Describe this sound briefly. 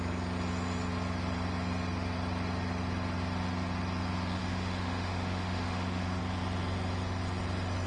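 Emco Unimat SL lathe running steadily while turning a brass pulley, a constant motor hum.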